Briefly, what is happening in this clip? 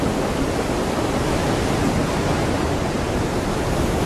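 Steady rushing noise, even throughout with no distinct knocks or voices.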